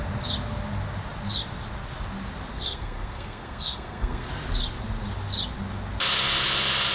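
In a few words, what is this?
bird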